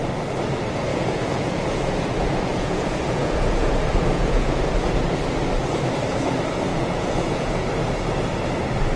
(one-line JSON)
{"title": "cologne, sued, kyllstrasse, züge und kindergarten", "date": "2008-09-26 10:50:00", "description": "zugverkehr auf bahngleisen für güterverkehr und ICE betrieb nahe kindergarten, morgens\nsoundmap nrw:", "latitude": "50.92", "longitude": "6.96", "altitude": "54", "timezone": "Europe/Berlin"}